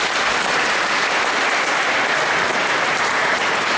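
Audience in a church applauding, a dense, steady clapping.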